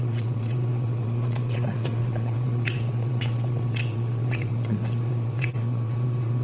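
Close-up mouth sounds of a person eating a bone-in chicken wing: short, irregular wet clicks and smacks from biting meat off the bone and chewing. A steady low hum runs underneath.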